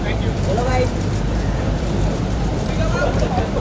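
Steady low engine hum, with a few faint distant voices calling over it; the hum cuts off suddenly near the end.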